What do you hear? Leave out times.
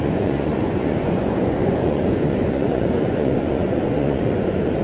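Steady low rushing of fast river current and falls water, without a break.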